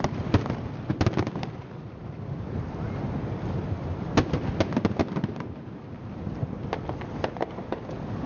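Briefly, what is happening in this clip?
Fireworks display: aerial shells bursting in clusters of sharp bangs and crackle over a continuous low rumble of further explosions.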